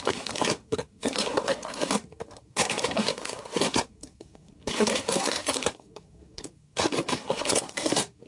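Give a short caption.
Clear plastic packaging rustling and crinkling as small lidded plastic clay tubs are pulled out of their display box and stacked. Irregular clicks and knocks of plastic on plastic run throughout.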